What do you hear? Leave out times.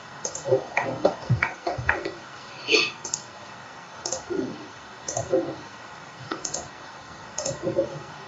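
A dozen or so faint, irregularly spaced computer mouse clicks.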